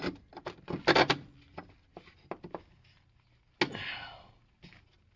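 A metal running-board bracket clanking and scraping against the truck's frame and bolt studs as it is lined up by hand: a string of irregular knocks and clicks, loudest about a second in, with a sharp knock and a short scrape near four seconds.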